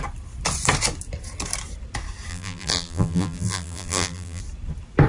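Tarot cards being handled and laid down on a table: a few short, soft slaps and rustles of card stock, the loudest near the end.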